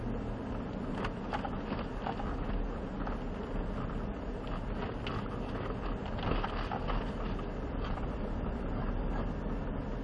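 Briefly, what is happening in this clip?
Cabin sound of a Ford Raptor pickup driving slowly over a rough dirt trail: a steady low engine and tire drone with scattered small knocks and rattles from the uneven ground.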